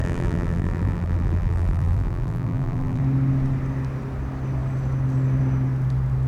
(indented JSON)
{
  "title": "Latvia, Jurmala, elecric train in the centre",
  "date": "2012-08-15 10:00:00",
  "latitude": "56.97",
  "longitude": "23.80",
  "altitude": "4",
  "timezone": "Europe/Riga"
}